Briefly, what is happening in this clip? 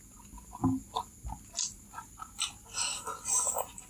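Two people slurping and chewing chicken noodles (mie ayam): irregular wet slurps and short mouth smacks.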